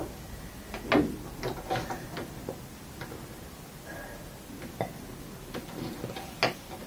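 Wax crayon drawing on paper laid on a wooden table: short, irregular scratchy strokes and light taps, with a sharp knock near the end.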